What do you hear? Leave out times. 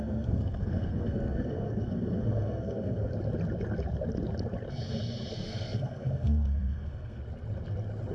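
Scuba breathing heard underwater.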